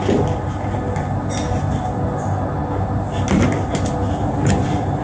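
A few light clicks and taps from handling jalapeño slices on a sandwich on a foil-lined tray. The loudest comes about three and a half seconds in. Underneath is quiet room tone with a faint steady hum.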